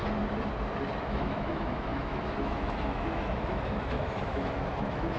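Steady rumble of a vehicle running, with a faint low hum and no distinct knocks or changes.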